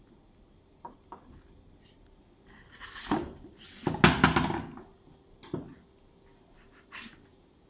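A cardboard paper core tube handled and slid onto the core cutter's metal mandrel: a couple of light clicks, then scraping and rubbing of cardboard on metal, loudest about four seconds in, followed by a few single knocks.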